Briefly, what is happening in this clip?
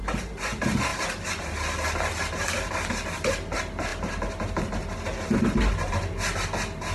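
Paintbrush scrubbing and dabbing wet glaze onto canvas boards: faint, irregular brushing and rubbing strokes, with a few sharper knocks.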